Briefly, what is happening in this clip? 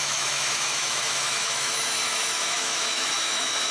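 Small benchtop bandsaw running steadily, its blade cutting a metal wrench blank.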